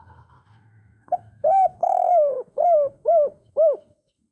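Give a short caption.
Spotted dove of the 'kuk 3' type cooing in six repeated phrases, each a quick run of several coo notes.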